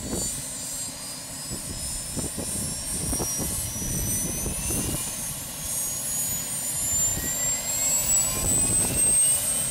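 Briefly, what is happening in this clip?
Bell 206B JetRanger III helicopter's Allison 250 turboshaft spooling up on the ground.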